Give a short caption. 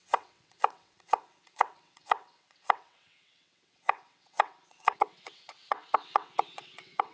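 Knife chopping garlic cloves on a wooden cutting board.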